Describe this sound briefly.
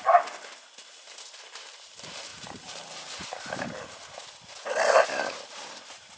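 Dogs and puppies scuffling and running in snow, paws thudding and crunching.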